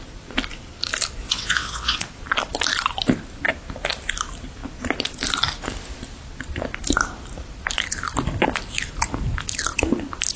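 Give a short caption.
Close-miked chewing of a soft, sticky omegi-tteok rice cake: many small irregular mouth clicks and smacks.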